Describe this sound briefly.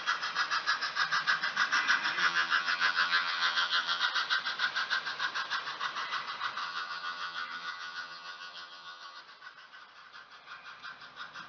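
HO-scale model freight train running past on the layout track: a steady dense clatter of small metal wheels on rail.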